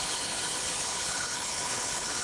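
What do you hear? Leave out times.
Makita 40V XGT brushless rear-handle 7-1/4-inch circular saw ripping a long wooden board lengthwise under steady load.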